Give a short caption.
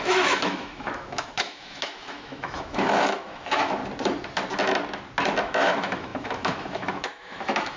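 Plastic glove-box lid panel being pried away from its bonded seam with a trim tool and a metal pick: irregular scraping, rubbing and clicking of plastic on plastic and metal as the glued edge is worked apart.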